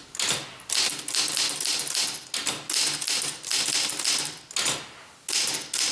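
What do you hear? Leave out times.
Olivetti Studio 44 manual portable typewriter.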